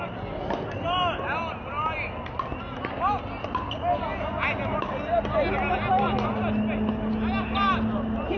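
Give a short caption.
Distant voices calling and shouting across a soccer field during play, with a few louder shouts standing out.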